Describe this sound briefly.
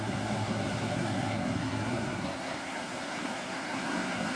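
Claas Lexion combine harvester and a tractor running steadily, a dense machine drone, while the combine unloads grain into the tractor's trailer and spreads chopped straw.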